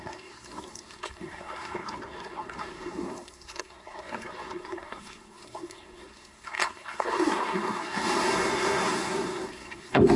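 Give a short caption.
Kayak paddle strokes splashing and water lapping against a plastic kayak hull.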